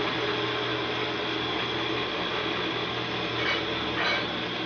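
Mechanized cassava-flour roasting pan running: a belt-and-pulley drive turning the stirring paddles through the flour, with a steady hum. About three and a half seconds in, two short scraping sounds.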